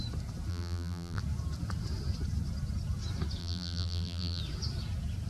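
Small birds chirping, with short high sliding whistles at the start and a quick run of repeated notes about two and a half to four and a half seconds in, over a steady low rumble that sounds like wind on the microphone. A few faint clicks come about a second and a half and one and a half seconds in.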